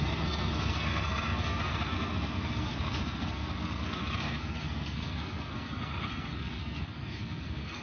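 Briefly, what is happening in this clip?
Two WDG4G diesel-electric locomotives, each with a GE Evolution 12-cylinder diesel engine, running past under power with a deep, loud engine rumble. It swells as they draw level and eases off as the train's covered freight wagons roll by on the rails.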